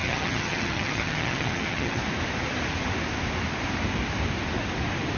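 Waterfall in full flow: a steady, even rush of falling water.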